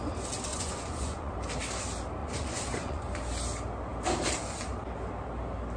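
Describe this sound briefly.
Household cleaning sounds: irregular swishing and rustling strokes over a low rumble.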